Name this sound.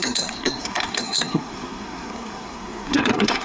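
sewing machine case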